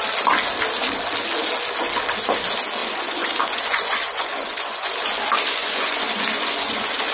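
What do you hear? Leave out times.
Malpuas frying in ghee in a non-stick frying pan: a steady sizzle.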